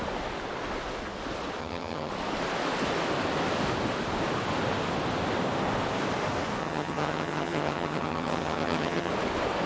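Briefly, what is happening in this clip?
Rushing, splashing water of a sailing yacht's bow wave and spray as the hull drives fast through the sea, mixed with wind buffeting the microphone.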